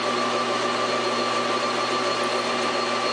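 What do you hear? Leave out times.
Metal lathe running while a twist drill bores into a copper rod: a steady motor hum with a high whine.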